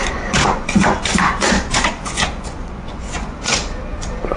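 Tarot cards being handled and laid down on a glass tabletop: a quick run of sharp taps and slaps in the first two seconds, then one more tap near the end.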